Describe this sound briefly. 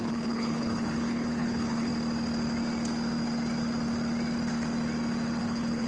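Diesel engines of an asphalt paver and a tipping dump truck running steadily, a heavy hum with a thin high whine over it, while the truck unloads asphalt mix into the paver's hopper.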